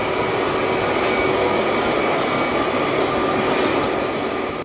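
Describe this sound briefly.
Whirlpool bath's pump and air jets running, a loud, steady churning rumble with a constant hum as they froth the bath foam up.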